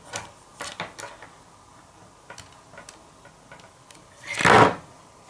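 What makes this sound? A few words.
plastic construction toy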